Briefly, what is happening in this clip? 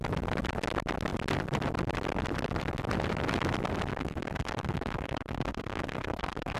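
Single-engine Cessna's piston engine running at low power, heard inside the cabin during the landing rollout.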